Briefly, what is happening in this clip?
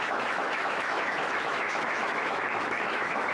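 Audience applauding.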